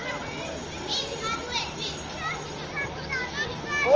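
Young children calling out and chattering during play, short high-pitched shouts scattered through.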